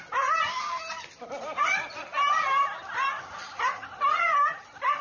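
A goose honking over and over, about ten calls whose pitch wobbles up and down, as it spreads its wings and faces off against a dog.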